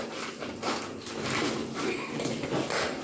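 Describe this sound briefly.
Scissors snipping through a plastic courier mailer and the packing tape on a cardboard box, with irregular crinkling of plastic and rustling of cardboard as the package is opened.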